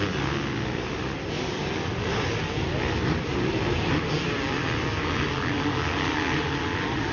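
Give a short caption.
Motor engines running as a continuous loud drone, with no break.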